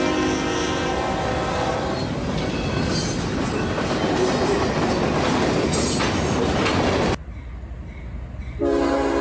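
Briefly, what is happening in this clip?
Diesel freight locomotive air horns sounding a chord of several notes in long blasts, broken by a few short gaps.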